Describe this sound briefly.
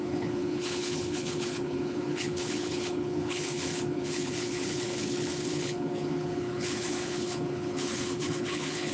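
Dremel rotary tool spinning a homemade sanding disc, its motor holding a steady whine while the abrasive scratches against carved wood. The scratchy sound breaks off briefly and often as the disc is lifted and moved over the carving.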